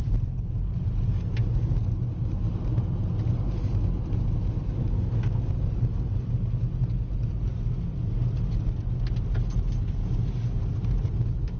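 Steady low rumble of a car driving on a gravel road, heard inside the cabin: tyre and road noise with the engine underneath, with a few faint ticks scattered through.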